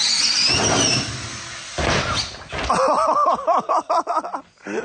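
Small electric kids' dirt bike's motor whining, rising in pitch as it accelerates. A thud about two seconds in as bike and rider land on an airbag landing pad, then voices calling out.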